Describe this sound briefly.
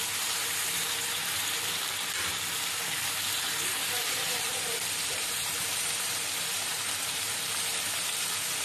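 Chicken pieces sizzling as they fry in thick masala in a metal pan, with a steel spoon scraping and knocking against the pan as they are stirred and turned.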